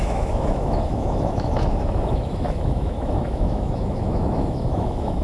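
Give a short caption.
BMX bike tyres rolling over concrete skatepark banks and bowls.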